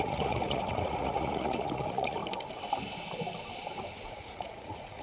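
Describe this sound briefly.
Scuba diver breathing through a regulator underwater.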